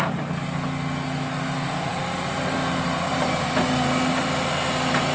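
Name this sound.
excavator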